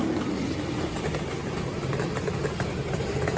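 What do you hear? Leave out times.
Several vintage two-stroke motorcycle engines, Kawasakis among them, running and being revved up and down, with a few sharp cracks.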